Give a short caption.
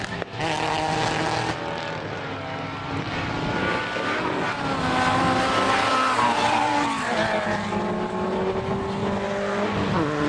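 Racing cars' engines running at high revs as they drive past, the engine notes rising and falling, with more than one car heard at times.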